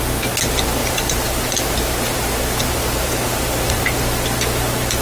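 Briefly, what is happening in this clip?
Scattered light clicks and taps, irregularly spaced, of a screwdriver and wires knocking against a radio's metal chassis as the wiring is handled, over a low steady hum.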